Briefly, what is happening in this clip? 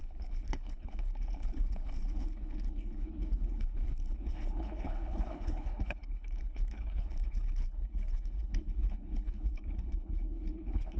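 Steady low rumble of a moving vehicle, engine and road noise with no break.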